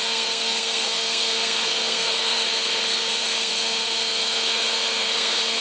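TIG welding arc burning steadily on stainless steel under argon shielding gas: an even, continuous hiss with a low steady hum underneath.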